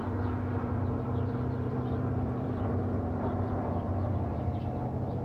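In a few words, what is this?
bird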